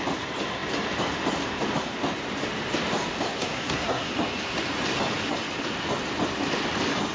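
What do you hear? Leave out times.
Loaded Talbot-type hopper wagons of a coal freight train rolling past, their wheels clattering steadily over the rail joints.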